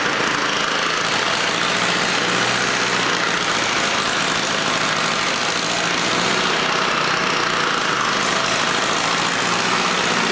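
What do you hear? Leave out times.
Diesel-style engine of a yellow aircraft towing tractor running steadily at idle.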